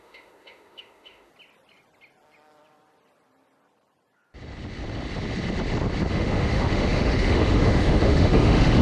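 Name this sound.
motorcycle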